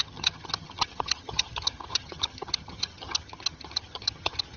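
Worm-chopping scissors snipping quickly inside a bait pot, cutting worms into small pieces. Rapid, even clicks, about four a second.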